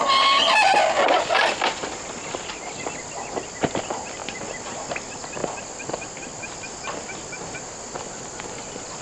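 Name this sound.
rooster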